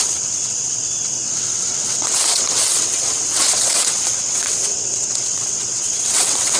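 Footsteps in dry leaves and twigs on a forest floor, in short clusters about two seconds in, around three and a half seconds in and again near the end. Under them runs a steady high insect trill.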